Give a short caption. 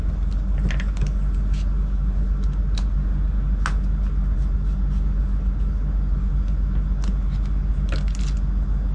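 Scattered small clicks and taps of hand tools on the parts of an opened MacBook Pro, over a steady low hum.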